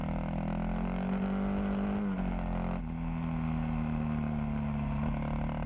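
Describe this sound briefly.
Kawasaki KLR 650 C's single-cylinder four-stroke engine, breathing through a GPR aftermarket exhaust with a short dB killer, pulling on the move. The engine note climbs under throttle, drops off sharply at each shift or roll-off, and climbs again, several times over.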